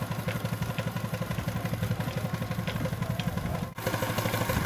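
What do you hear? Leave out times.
Live-steam scale-model Case traction engine chuffing from its stack.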